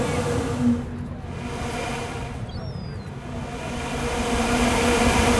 Cais do Sodré, Lisboa, Portugal - Vent pipes on peer
Air pushed through a vent pipe by the waves under the new pedestrian peer in Cais Do Sodre, Lisbon, Portugal. Background sounds of sea gulls, engine, people chatting. Originally, I thought it was a sound art piece as there are many of these vents singing on the peer, but Ive seen similar structures elsewhere. Recorded with a Zoom H5 with the standard XYH-5 head. Slight low frequency cut to remove excess wind noise and very light mastering.
12 February 2017